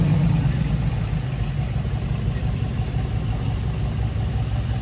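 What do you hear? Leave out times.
A car engine running.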